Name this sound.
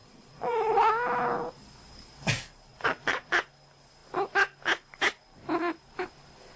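cat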